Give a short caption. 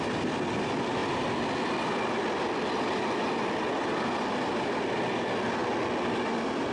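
A freight train hauled by an E.494 electric locomotive runs past with a long string of empty flat stake wagons: the steady rumble and clatter of wheels on rail, with clickety-clack from the wagons.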